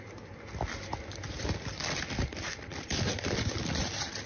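Small plastic zip bag crinkling and rustling as plastic cable clips are taken out of it, with a few sharp clicks as the clips knock about.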